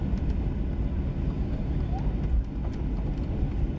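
Cabin noise inside a Boeing 737-800 taxiing after landing: a steady low rumble from the engines and the rolling wheels, with scattered light clicks and rattles.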